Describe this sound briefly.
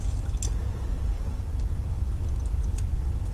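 A few scattered light clicks and taps from small tools and parts being handled while soldering a volume switch onto a circuit board.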